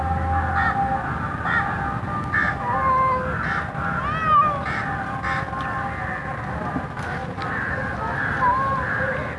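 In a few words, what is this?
bird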